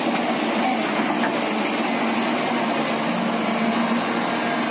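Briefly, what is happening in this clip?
Komatsu PC450 hydraulic excavator's diesel engine running steadily under work.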